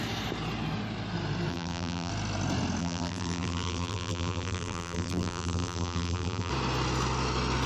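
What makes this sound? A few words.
tractor engine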